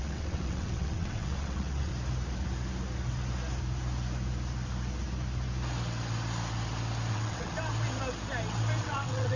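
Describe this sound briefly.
Outboard motor of an inflatable coach boat (RIB) running steadily under way, a loud low hum mixed with wind and water noise.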